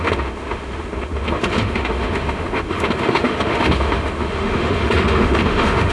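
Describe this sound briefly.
Strong wind gusting against a cargo van, heard from inside, an uneven rumble with scattered small knocks and rattles.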